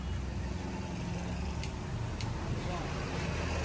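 Aerosol can of flammable spray hissing steadily as it is sprayed into the gap between a stretched tyre's bead and the rim, the step before the gas is lit to pop the bead onto the rim. A low rumble of traffic or engines runs underneath.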